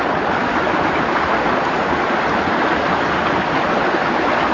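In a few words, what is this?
stream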